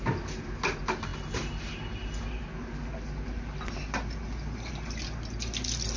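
Water poured from a steel mug splashing over a cow's teats near the end, washing the udder before hand-milking. A few knocks come earlier, over a steady low hum.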